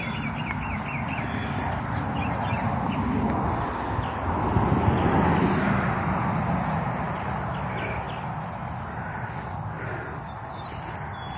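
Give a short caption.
Outdoor ambience of insects chirping in a steady high-pitched pulse.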